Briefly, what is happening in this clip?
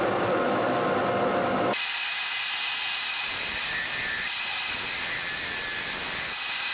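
Wood lathe running while a hand-held turning tool cuts the spinning maple cup: a steady hiss of the cut with a fixed high whine.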